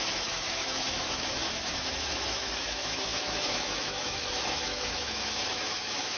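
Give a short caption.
Industrial log lathe turning a log round: a steady mechanical rattle with a high hiss of the cutter shaving wood.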